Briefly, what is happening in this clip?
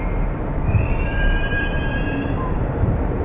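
R62A New York subway car on the 1 train running on the rails, with a steady rumble from underneath. The wheels squeal in long, high, wavering tones.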